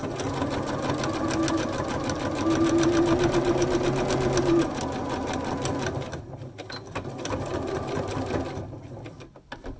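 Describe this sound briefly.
Electric domestic sewing machine stitching fabric.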